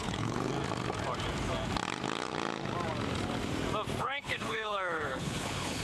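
Quad ATV engines running at the burnout pad, with one revving up and falling back about four to five seconds in. People talk over the engine noise.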